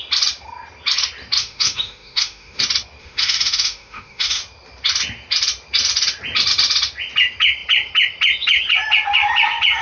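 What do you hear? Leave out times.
Caged songbird singing a busy, varied run of chirps, sharp chips and whistled phrases.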